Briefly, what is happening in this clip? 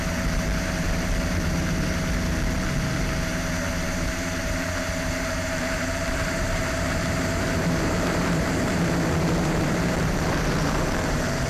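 LaTrax Alias quadcopter's electric motors and propellers running in flight, heard close up through a camera mounted on the craft: a steady whine over a rough rumble and hiss.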